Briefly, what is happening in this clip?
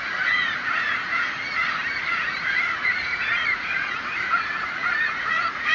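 A flock of gulls calling without a break, many short cries overlapping at once.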